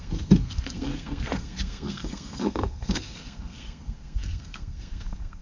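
Largemouth-type bass being landed on a fibreglass bass boat: irregular knocks and thumps as the fish flops on the deck and is grabbed by the lip, over a low wind rumble on the microphone.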